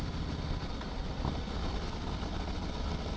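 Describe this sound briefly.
Motorcycle engine running under way at a steady cruising pace.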